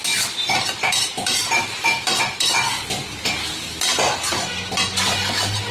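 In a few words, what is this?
stir-frying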